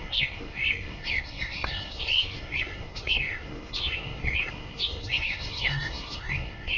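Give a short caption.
Songbirds singing in an early-morning chorus: many overlapping short chirps and trills with hardly a pause.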